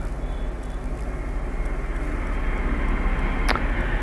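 A motor vehicle's engine rumbling steadily and growing gradually louder, with a brief high-pitched sound near the end.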